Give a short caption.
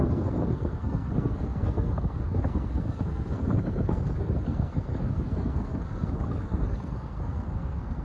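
Wind buffeting the microphone of a camera filming from a moving car, over a low road-noise rumble.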